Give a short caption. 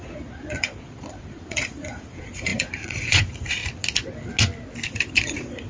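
Plastic parts of a Transformers Studio Series 86 Brawn figure clicking and tapping as they are handled and pressed together to seat their tabs.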